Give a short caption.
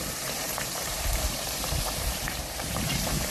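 Fresh tomatoes being grated on a stainless steel box grater: quick, rhythmic rasping strokes in runs, with brief pauses between them.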